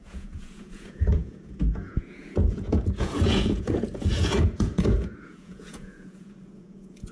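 Handling noises while a hand digs a dishwasher soap pod out of a plastic tub: scattered knocks and thumps, rustling and rattling of the plastic tub, then a few sharp clicks about four and a half seconds in.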